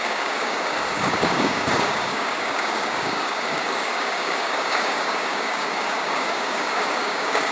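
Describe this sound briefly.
River water rushing steadily as it spills over a drop into churning white water.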